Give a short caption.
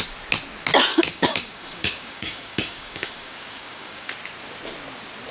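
A tent peg being hammered into gravel ground to anchor a windscreen pole: about a dozen sharp strikes in quick succession, a few of them ringing briefly.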